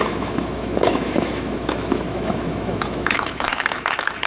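Tennis ball struck by rackets in a rally, a few sharp single hits about half a second to a second apart. From about three seconds in, a quick run of sharp claps from spectators as the point ends.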